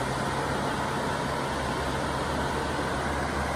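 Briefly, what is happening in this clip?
Tractor diesel engine running steadily while driving a forestry mulcher, with a steady whine above the engine note that shifts slightly in pitch a couple of times.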